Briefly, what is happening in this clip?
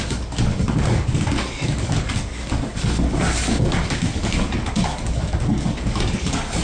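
Puppies' claws and paws scrabbling and clicking on a hardwood floor as they chase and romp, with many quick taps and scuffs.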